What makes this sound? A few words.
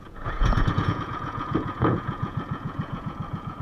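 boat engine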